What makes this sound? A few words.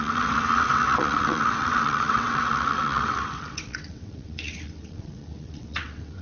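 egg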